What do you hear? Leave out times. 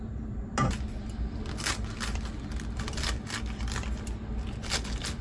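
Kitchen scissors snipping lettuce leaves.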